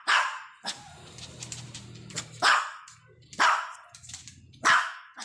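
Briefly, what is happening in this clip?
Small long-haired dog barking.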